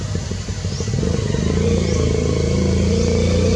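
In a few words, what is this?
vehicle engine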